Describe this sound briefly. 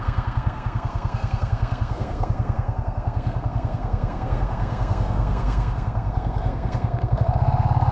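Yamaha motorcycle engine idling with a steady, rapid pulse.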